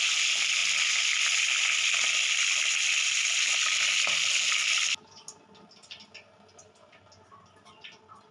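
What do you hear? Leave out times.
Chicken pieces frying in hot oil in a wok.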